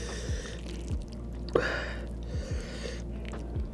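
Close-up eating sounds: chewing and wet, sticky squishing as sauce-coated Samyang spicy instant noodles and melted cheese are pulled apart by hand. A louder wet smack comes just under two seconds in.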